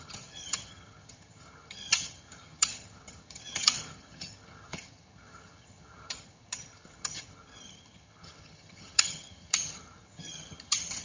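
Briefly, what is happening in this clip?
Hand-operated winch (come-along) being cranked.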